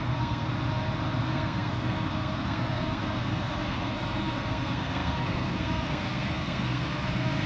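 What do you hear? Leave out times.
An approaching train, its diesel locomotives' engine drone growing steadily louder.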